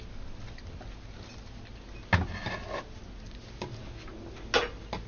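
Metal ladle scooping thick yellow lentil soup with vermicelli from an aluminium pot onto a china plate: a few soft clinks and knocks, the clearest about two and a half seconds in and again near the end.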